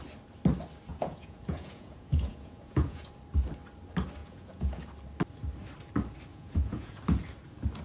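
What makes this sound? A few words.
stilts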